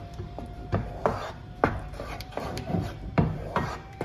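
Wooden spatula stirring thick curry gravy in a nonstick pan, with irregular scraping strokes against the pan bottom, roughly one or two a second.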